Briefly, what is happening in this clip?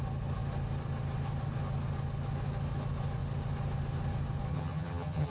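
Racing lawn mower's Briggs & Stratton twin-cylinder engine running steadily while driving.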